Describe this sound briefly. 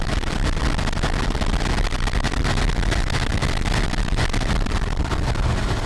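Dodge W150 pickup engine running steadily after a repair to its wiring that had left it cranking but not starting.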